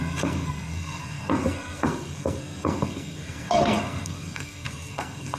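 Scattered sharp taps and knocks as paratha dough is patted and handled on a flour-dusted wooden rolling board, the loudest about three and a half seconds in.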